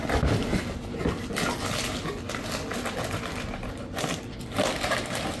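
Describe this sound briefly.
Cardboard box flaps being pulled open and plastic packaging bags rustling and crinkling as items are lifted out, with a few light knocks of cardboard.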